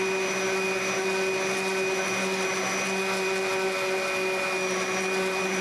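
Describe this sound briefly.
DeWalt random orbital sander running steadily at full speed, its pad sanding weathered teak toerail.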